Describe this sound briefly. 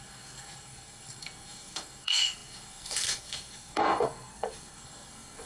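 Glassware handled on a table.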